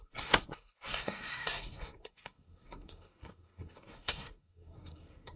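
Irregular light clicks and taps, with a brief rustle about a second in. This is handling noise from a phone held in the hand while the person moves about.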